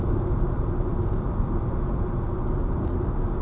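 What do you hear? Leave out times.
Steady road and engine noise inside a car cruising on a main road: a low rumble of tyres on asphalt with a constant hum.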